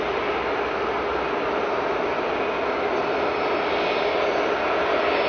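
Boeing 757-200 freighter's Rolls-Royce RB211-535 turbofan engines running at a steady, even level: continuous jet noise with a faint steady hum in it.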